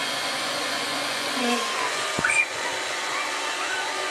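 Electric blower running steadily, pushing air through a hose into a giant Wubble Bubble balloon to inflate it.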